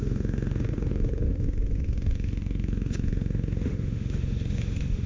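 Small boat's engine running steadily with an even, low mechanical drone.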